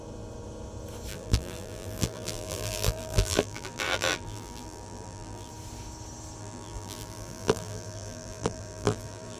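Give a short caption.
Handling noise from a handheld camera being moved around under a truck.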